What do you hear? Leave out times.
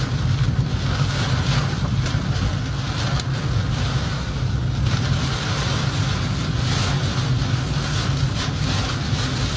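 Tornado wind and heavy rain battering a car, heard from inside the cabin: a steady low rumble of wind with a hiss of rain on the windshield and body, and scattered sharp hits throughout.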